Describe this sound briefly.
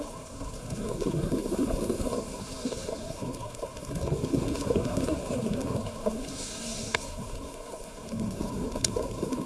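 Scuba regulator breathing heard underwater.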